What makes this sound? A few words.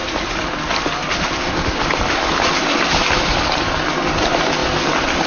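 e-bike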